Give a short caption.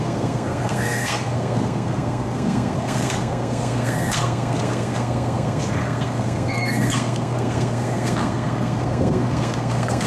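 Assembly-line ambience of a steady electrical hum under short whirs of a suspended electric screwdriver driving screws into a motherboard.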